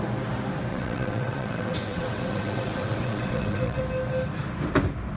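MTR Tsuen Wan Line M-Train standing at a station as its doors close: a steady hum and tone, a burst of air hiss about two seconds in that lasts under two seconds, and one sharp clunk near the end.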